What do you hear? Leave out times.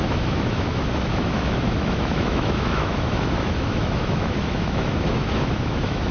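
Steady wind rushing over a car-mounted camera's microphone, with tyre and road noise, as the car drives at a constant pace.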